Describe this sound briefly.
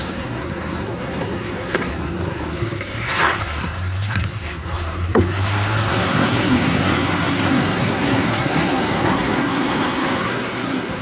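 Experimental film soundscape.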